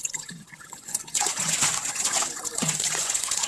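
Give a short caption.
Water splashing and sloshing with many short, sharp splashes as live fish thrash in a shallow pool held in a cast net and hands scoop them out.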